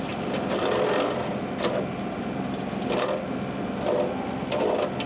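Loader-mounted hydraulic rotary mower chopping into tree limbs: a steady running hum from the tractor and spinning mower, broken by irregular sharp cracks and snaps as the blades hit and break wood, about seven of them.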